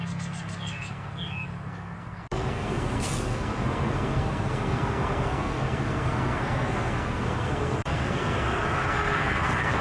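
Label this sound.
vehicle engine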